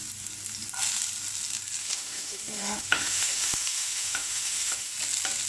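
Chopped onions sizzling in hot oil in a frying pan, stirred with a wooden spatula that scrapes and taps against the pan, with a sharper knock about three seconds in.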